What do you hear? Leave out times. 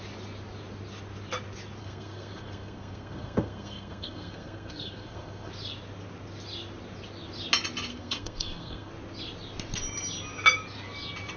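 Metal forks and a knife clicking and scraping against plates as watermelon is cut and eaten: irregular clinks, a few of them sharper than the rest.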